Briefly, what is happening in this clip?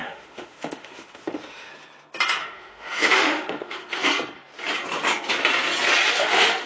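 Cut piece of ribbed steel roofing panel scraping and rattling against the metal roof as it is worked into place.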